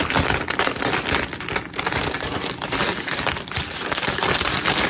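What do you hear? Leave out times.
Thin clear plastic bags crinkling and rustling in the hands as they are handled, a continuous crackle of many small ticks.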